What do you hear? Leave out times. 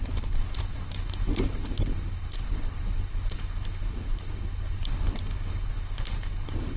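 Steel hook pick and tension wrench working in the keyway of a brass K1 Locks EVIL padlock, making faint metallic scratching and a stream of tiny clicks as the pins are lifted.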